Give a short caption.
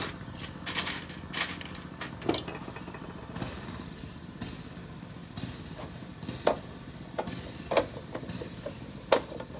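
Makita 18V cordless drill given two short trigger blips.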